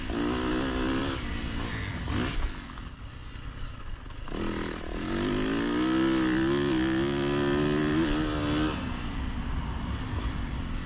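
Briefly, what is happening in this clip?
Dirt bike engine being ridden, revving up and easing off again and again.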